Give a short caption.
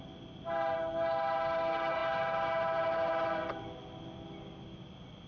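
CSX freight locomotive's multi-chime air horn sounding for a grade crossing.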